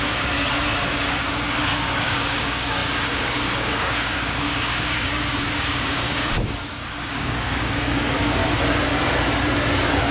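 Car-wash air blower blasting air through a long corrugated hose, a steady rush with a low hum, blowing water droplets out of a car's engine bay. About six and a half seconds in, the rush suddenly drops for a moment and comes back duller.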